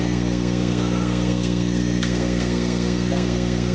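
Aquarium pump humming steadily with an even electrical drone, with a few faint ticks in the middle.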